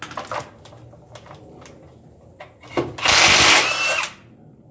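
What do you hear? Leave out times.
Impact wrench with a 21 mm socket loosening the wheel's lug nuts.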